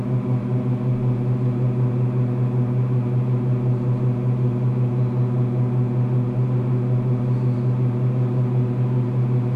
Ostviertel, Essen, Deutschland - essen, old synagogue, beverage dispenser resonance
Im seitlichen Vorraum zur Haupthalle der Synagoge. Eine Ansammlung von Getränkeautomaten. Der Klang der Kühlaggregate und der Lüftung der Automaten.
Projekt - Stadtklang//: Hörorte - topographic field recordings and social ambiences